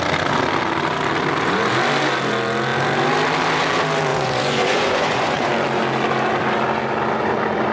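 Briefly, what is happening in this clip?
Two drag-race cars' engines running at a steady high idle on the starting line.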